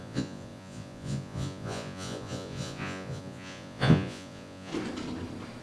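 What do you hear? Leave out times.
Clinks and knocks of metal espresso tools set on and against a portafilter and its dosing ring.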